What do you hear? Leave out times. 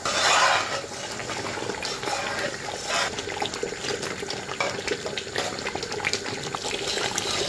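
Water running and splashing.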